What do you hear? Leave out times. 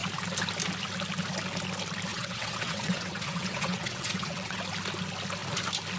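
Water swirling in a whirlpool and draining down a hole: a steady trickling, splashing wash of water, with a steady low hum underneath.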